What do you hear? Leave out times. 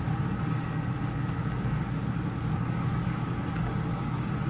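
Steady low mechanical hum of a running kitchen appliance or fan.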